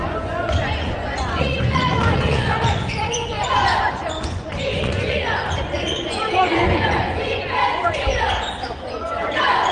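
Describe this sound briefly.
Basketball bouncing on a hardwood gym floor during live play, with players' and spectators' voices echoing around the gym.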